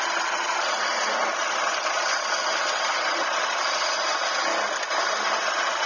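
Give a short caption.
Wood lathe running steadily while a hand-held turning chisel cuts into the spinning wooden spindle, throwing off shavings.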